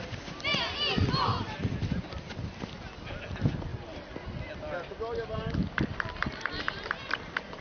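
Young children's voices shouting and calling out, loudest a second or two in, followed near the end by a quick run of short sharp slaps or claps, several a second.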